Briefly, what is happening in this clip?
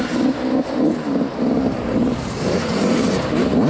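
A 125cc dirt bike engine heard from the rider's helmet camera, revving up and down again and again as the throttle opens and closes around the track.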